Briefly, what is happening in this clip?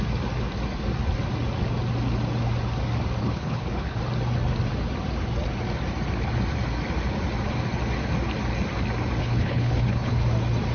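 Hot-spring runoff running in a shallow channel over travertine terraces, a steady watery hiss, with a low rumble that comes and goes underneath.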